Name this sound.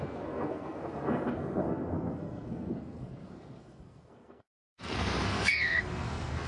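thunder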